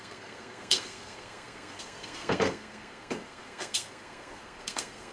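Hex screws and an Allen key clicking and knocking against the metal housing of an Anest Iwata ISP250 scroll pump as the screws are fitted and tightened. A handful of scattered sharp strikes, the loudest a double knock about halfway through.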